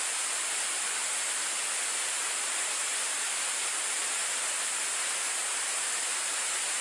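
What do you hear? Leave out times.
Staged-combustion liquid rocket engine prototype firing steadily on a test stand, a constant, unbroken rushing noise that does not change in level.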